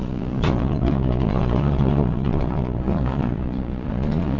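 Kobelco hydraulic excavator's diesel engine running steadily under load, with stones and gravel clattering and knocking against the steel bucket as it digs into a gravel bank. The knocking starts about half a second in.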